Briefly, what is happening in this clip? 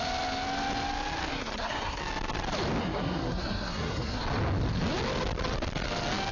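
Five-inch FPV freestyle quadcopter's brushless motors and Dalprop Fold 5.1 folding props whining, the pitch rising and falling with the throttle.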